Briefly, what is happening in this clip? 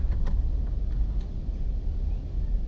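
A steady low rumble, with a few light clicks as metal radio-removal keys are worked into the slots of a car stereo head unit to release it from the dash.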